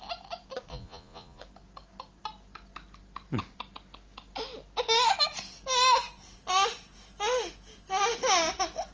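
Baby laughing: quiet, quick breathy laughter at first, then louder high-pitched bursts of laughter from about four and a half seconds in.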